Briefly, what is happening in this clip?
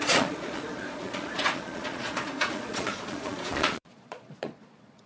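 Motorized treadmill running: a steady mechanical hum and belt noise with light taps from the dog's paws.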